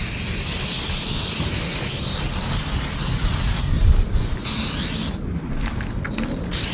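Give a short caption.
Aerosol spray paint can hissing in long, steady strokes while the outline of a graffiti throw-up is painted.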